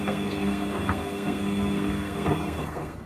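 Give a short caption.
Samsung front-loading washing machine tumbling a wet duvet: a steady motor hum with irregular soft thuds and sloshes from the load.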